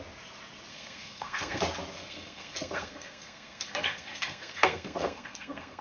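Scottish terrier puppy playing with a rubber chew toy on a hardwood floor: about half a dozen sharp knocks and clatters as the toy is tossed and hits the floor, with scuffling in between, starting about one and a half seconds in.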